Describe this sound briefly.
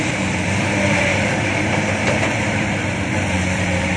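Heavy diesel machinery running steadily, an excavator close by with dump trucks working: a low, even engine drone with a higher whine that comes and goes.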